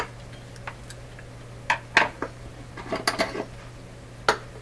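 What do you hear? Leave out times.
Metal tools and parts clinking and clattering as they are handled on a workbench, in a run of irregular knocks and clicks, over a steady low hum.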